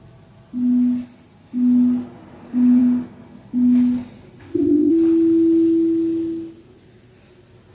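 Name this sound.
timer beep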